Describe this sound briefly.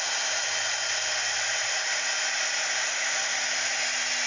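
CNC router spindle running steadily with a high whine as its small bit carves lettering into a wood panel.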